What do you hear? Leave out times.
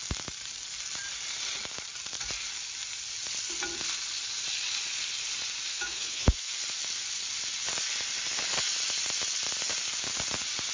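Burger patties frying in a skillet, going from raw to browned: a steady high sizzle with constant crackling of fat and a few sharp pops.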